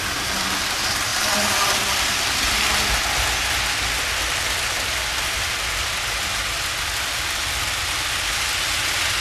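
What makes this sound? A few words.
model train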